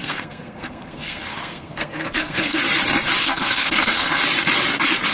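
A soot-blackened metal cooking pot being scrubbed with sand and a potato sack: a rasping scrub of quick strokes. It eases off briefly near the start, then resumes hard about two seconds in.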